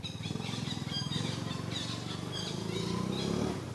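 Baby monkey giving a run of short, high-pitched squeaks and chirps over a low rumble.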